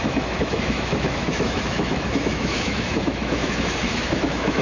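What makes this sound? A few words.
freight train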